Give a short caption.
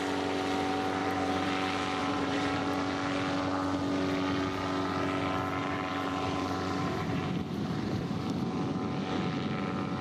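Kolb Kolbra ultralight's engine and propeller drone as it flies overhead.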